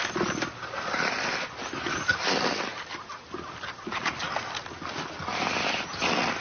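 Lions growling over a scavenged carcass, in several rough, drawn-out bouts that swell and fade.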